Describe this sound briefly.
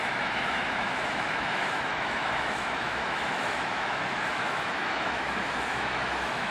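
Freight train hauled by an electric locomotive rolling past.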